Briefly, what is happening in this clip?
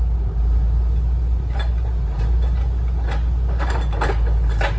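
2003 Fabtek forwarder's diesel engine running with a steady low drone as the loaded machine travels.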